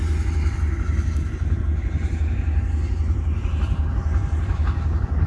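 A steady low rumble with a faint hiss above it.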